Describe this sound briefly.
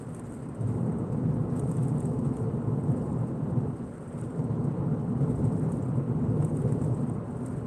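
Road and engine noise of a car moving at road speed.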